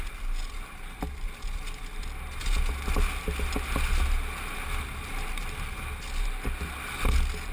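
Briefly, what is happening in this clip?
Downhill mountain bike descending a rocky trail, heard through a helmet-mounted GoPro HD: steady wind rumble on the microphone, overlaid with the rattle and frequent sharp knocks of the bike over rocks and roots.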